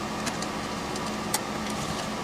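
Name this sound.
metal parts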